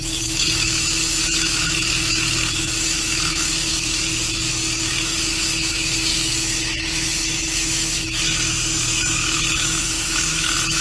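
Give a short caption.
Wood lathe running with a steady hum while sandpaper is pressed against the spinning turned wooden piece, giving an even hissing rasp.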